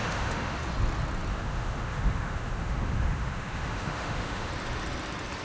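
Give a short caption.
Outdoor road noise.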